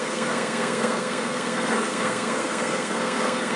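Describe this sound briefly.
Electric buffing motor running steadily with a cloth buffing wheel, a metal dish part held against the spinning wheel for polishing: a steady hum over a rushing hiss.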